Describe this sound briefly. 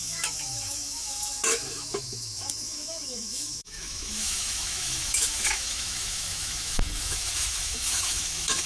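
Food sizzling as it fries in a pan, with a utensil stirring it and clicking against the pan.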